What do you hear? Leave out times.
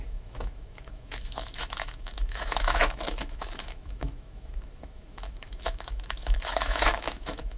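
Foil wrappers of Topps Gold Label baseball card packs being torn open and crinkled by hand.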